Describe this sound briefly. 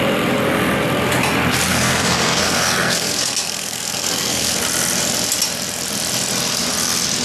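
Automatic bag stitching machine running.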